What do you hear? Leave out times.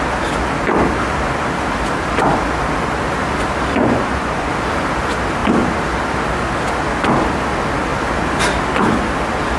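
Sneakers landing on a rubber gym floor from repeated squat jumps ("180s" jump turns).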